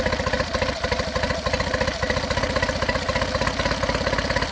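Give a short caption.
A 2013 Yamaha 8 hp four-stroke two-cylinder outboard, fitted with a 9.9 hp carburetor, running steadily out of the water while a screw on the carburetor is adjusted.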